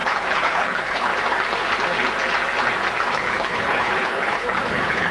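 Arena crowd applauding at the end of a boxing round, a steady patter of many hands clapping.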